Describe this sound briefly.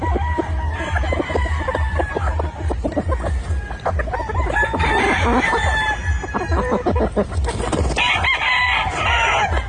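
Gamefowl roosters crowing again and again, with chickens clucking between the crows.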